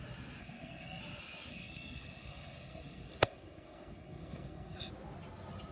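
Crickets chirping in a steady, rapidly pulsed high trill, with one sharp click about three seconds in and low rustling underneath.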